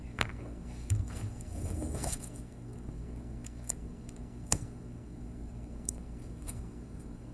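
Small sharp clicks and taps from handling a chalk pen and a flower-shaped chalkboard, with a short rustle about one and a half seconds in; the loudest click comes about four and a half seconds in.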